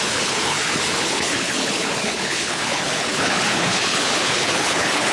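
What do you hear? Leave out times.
Sea surf breaking on a rocky shore.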